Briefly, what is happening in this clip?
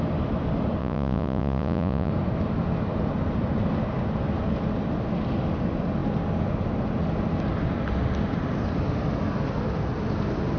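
Steady low rumble of a large container ship's engines as the ship passes close by, even in level throughout.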